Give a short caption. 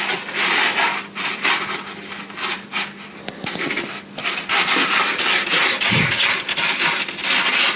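Irregular rustling and scratching with scattered clicks, as small kittens clamber about on a knitted blanket in a plastic basket.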